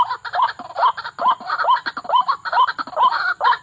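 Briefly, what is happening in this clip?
White-breasted waterhen calling.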